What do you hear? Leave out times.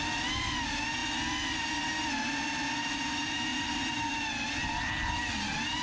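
Small quadcopter drone's electric motors and propellers whining steadily in flight, heard close from its onboard camera. The pitch wavers slightly up and down as the throttle changes.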